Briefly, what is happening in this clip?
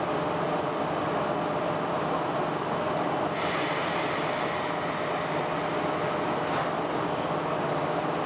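EF66 electric locomotive standing with its equipment running.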